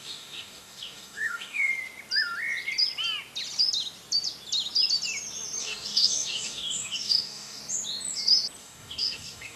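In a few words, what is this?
songbirds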